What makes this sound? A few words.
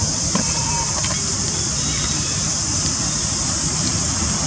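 insects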